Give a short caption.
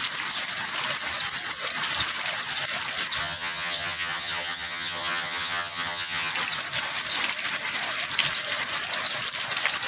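Heavy tropical rain falling steadily: a dense, even hiss of countless drops.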